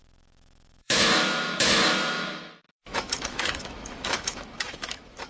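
Two heavy metallic clunks about three-quarters of a second apart, each ringing out: big stage spotlights switching on. They are followed by a couple of seconds of irregular crackling and snapping.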